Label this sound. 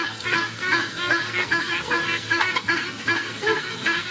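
animal call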